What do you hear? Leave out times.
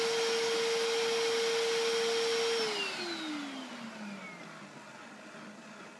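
Bissell SpotBot Pet portable spot cleaner's motor running with a steady whine.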